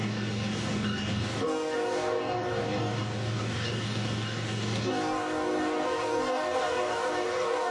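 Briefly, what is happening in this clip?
CSX diesel freight locomotive's air horn sounding the grade-crossing signal as it approaches.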